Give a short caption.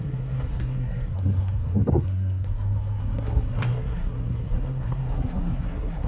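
Off-road vehicle heard from inside the cabin while driving a rough dirt trail.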